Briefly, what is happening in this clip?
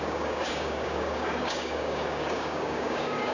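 Passenger coaches of a departing Bangladesh Railway intercity express rolling past at low speed, a steady rumble with a low hum.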